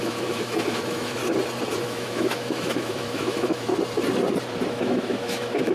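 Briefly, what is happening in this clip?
A wood chisel scraping down high spots of old vinyl decal residue and paint on a steel truck tailgate.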